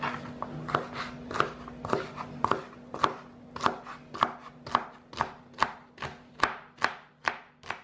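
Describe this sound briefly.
A knife chopping a peeled prickly pear cactus pad (nopal) on a plastic cutting board.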